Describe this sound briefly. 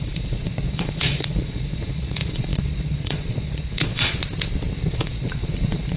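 Wood fire crackling in a fireplace: irregular sharp pops and snaps over a steady low hiss.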